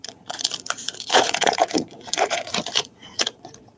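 Foil wrapper of a baseball card pack crinkling and tearing as the pack is opened, a dense run of crackles for about three seconds, loudest about one and a half seconds in.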